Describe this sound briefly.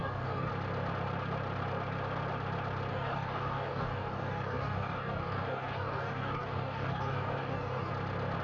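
Car engine idling steadily.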